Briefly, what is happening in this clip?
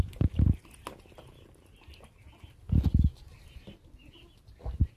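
A goat drinking and mouthing food from a plastic bucket of water with floating squash slices and bread: wet slurping and small mouth clicks.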